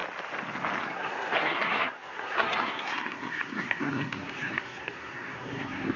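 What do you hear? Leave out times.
Distant, indistinct shouts and calls from players and people around an outdoor soccer field, over a steady hiss of wind on the microphone.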